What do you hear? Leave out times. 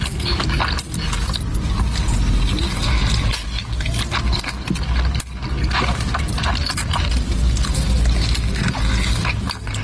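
Close-up chewing and mouth noises from eating a burrito, full of small wet crackles and clicks, over a steady low rumble.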